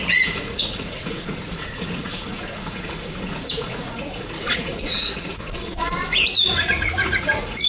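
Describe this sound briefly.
Chestnut-capped thrush (anis kembang) singing in four bouts of rapid, varied chirps and whistles.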